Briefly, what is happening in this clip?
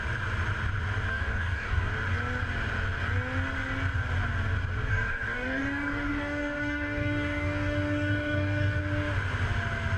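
1977 Polaris TX-L snowmobile's two-stroke engine racing at high revs, its pitch dipping and climbing again several times with the throttle and holding steady in between, over a constant high hiss.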